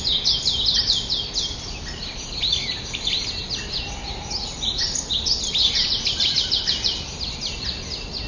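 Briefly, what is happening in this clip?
Several songbirds singing, one high, fast trilled or chirping phrase after another with hardly a break, over a low steady background rumble.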